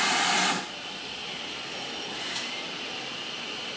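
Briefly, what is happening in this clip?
GWR Manor-class steam locomotive 7820 Dinmore Manor standing and letting off steam.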